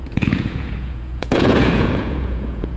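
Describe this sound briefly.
Brothers Pyrotechnics Medalist 30-shot, 500 g fireworks cake firing.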